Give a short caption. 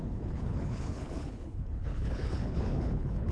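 Wind buffeting the camera microphone while a snowboard scrapes and hisses over groomed snow at speed.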